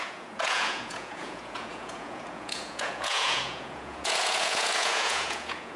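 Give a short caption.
WE G39C gas blowback airsoft rifle firing.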